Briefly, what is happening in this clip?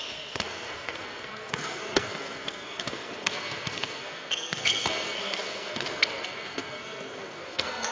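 Handballs bouncing and thudding on a wooden sports-hall floor in a large hall, with repeated short impacts throughout and players' voices behind them.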